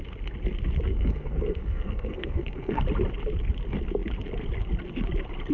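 Muffled water noise recorded underwater, a steady low rumble scattered with small irregular gurgles and blips from water moving around the camera.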